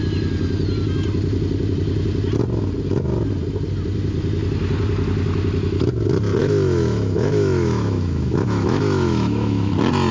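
A motor vehicle engine idling steadily, then from about six seconds in revved in quick repeated blips, each rising sharply and dropping back, roughly one every second or less.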